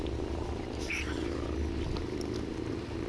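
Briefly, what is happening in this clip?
Kittens purring steadily close to the microphone.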